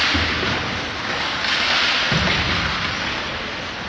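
Ice hockey play in a nearly empty rink: skate blades scraping and hissing across the ice, with two dull thuds, one about half a second in and one a little past two seconds.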